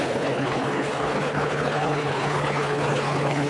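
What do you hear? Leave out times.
Race pickup truck's engine running at a fairly steady pitch as the truck laps the track.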